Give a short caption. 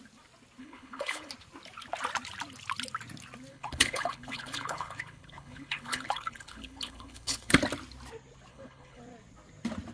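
Water splashing and sloshing in irregular short bursts, with trickling between them.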